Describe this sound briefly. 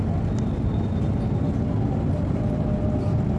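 Electric commuter train approaching slowly, a steady low rumble of its running gear and motors, with faint voices of people by the tracks.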